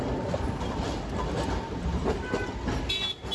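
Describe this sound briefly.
Electric tram car running along a street track: a steady rumble from wheels on the rails, with scattered clicks as the wheels cross rail joints.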